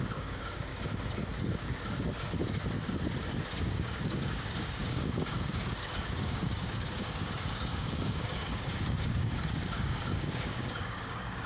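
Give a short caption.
Diesel shunting locomotive's engine running steadily as the locomotive moves slowly along the station tracks.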